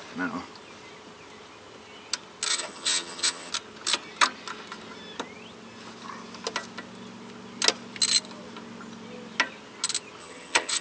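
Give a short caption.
Socket ratchet clicking and metal tools clinking in irregular bursts as the power steering pump's 12 mm mounting bolts are worked loose.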